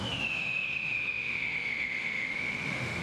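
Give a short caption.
Whistling fireworks.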